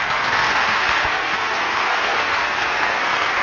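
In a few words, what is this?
applause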